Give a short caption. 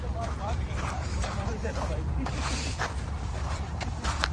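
Outdoor ambience: a steady low rumble with scattered footstep-like clicks on gravel and faint voices of people nearby.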